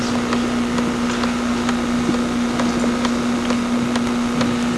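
Steady low hum with a constant hiss, dotted with faint scattered ticks.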